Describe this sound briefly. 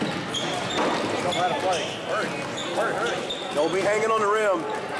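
A basketball game in a gym: a ball bouncing on the court amid shouting voices and a continuous din echoing in the hall, with short high squeaks through it.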